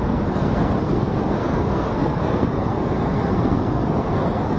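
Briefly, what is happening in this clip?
Steady, loud rush of wind on the microphone in flight, mixed with a paramotor engine running at a constant throttle.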